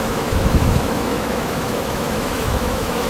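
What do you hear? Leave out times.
A honeybee colony buzzing steadily on an open hive frame, a continuous hum of many bees at once.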